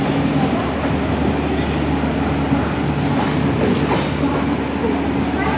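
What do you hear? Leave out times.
Passenger train coaches rolling slowly past along a station platform, a steady rumble of wheels on the rails.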